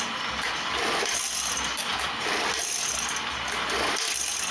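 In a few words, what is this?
outboard motor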